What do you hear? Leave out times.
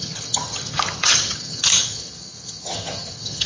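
Boiled chicken being torn apart by hand to shred the meat: irregular short tearing and crackling sounds.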